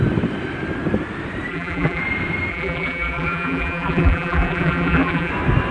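Airbus A321-112's CFM56 turbofans whining as they spool up, the whine rising steadily in pitch for several seconds, over a low engine rumble with occasional low thumps.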